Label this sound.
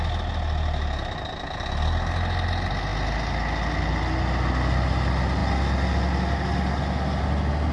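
semi truck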